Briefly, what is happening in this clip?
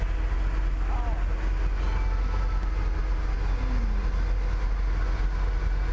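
Loud steady low rumble of an open cruise-ship deck.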